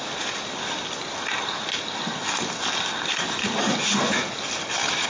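Green corn husks crackling and tearing as a small child peels them off an ear of corn by hand, in scattered short, sharp crackles.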